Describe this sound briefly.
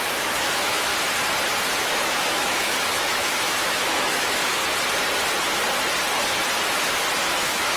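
Twin jet engines of an F/A-18 fighter running at full power with afterburner, held on a carrier catapult for launch: a loud, steady, even noise that does not change.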